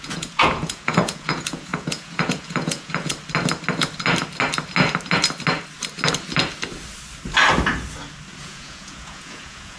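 Hammer blows on the sheet metal of a 1979 Ford F250's dented front passenger-side body panel, a quick run of sharp clanking strikes, about two to three a second, ending in a heavier ringing blow about seven and a half seconds in, after which the hammering stops.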